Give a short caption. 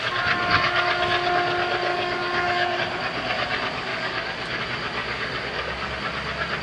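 WDM-3A diesel locomotive's 16-cylinder ALCo engine chugging under load as it pulls a passenger train away, the sound fading as the train recedes.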